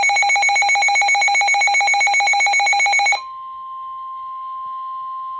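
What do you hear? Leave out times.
Midland weather alert radios sounding a warning alert.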